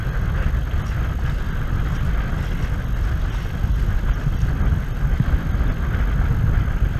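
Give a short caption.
Hobie Cat catamaran under sail: wind buffeting the boat-mounted microphone with a low rumble, over a steady rush of water along the hulls.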